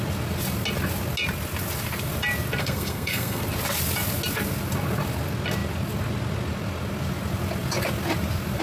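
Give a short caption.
Wooden spatula stirring pork knuckle pieces and onion in a pot on the stove, with scattered scrapes and knocks against the pot and a light sizzle.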